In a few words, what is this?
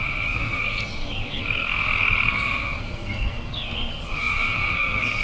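frog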